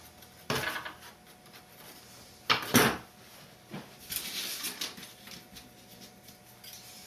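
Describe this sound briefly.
Handling noise as a foam model airplane is moved about on a workbench: rustling and rubbing with a few knocks.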